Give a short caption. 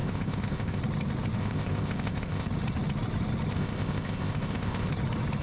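Racing kart engines idling steadily together on the grid, with no revving.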